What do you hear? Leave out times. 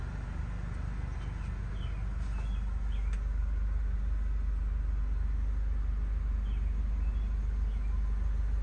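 Idling engine of a 2006 MINI Cooper S.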